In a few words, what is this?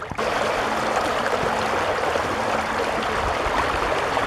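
water splashing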